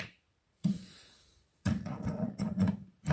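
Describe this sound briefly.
Metallic clicks and rattles of a just-picked pin-tumbler padlock and its picking tools being handled. A few separate clicks and a tap come first.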